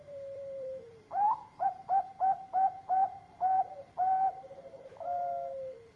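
Zebra dove of the Bangkok singing line (perkutut Bangkok) singing: a soft rolling trill, then a run of about eight short, quick coos, ending on a longer note that falls away.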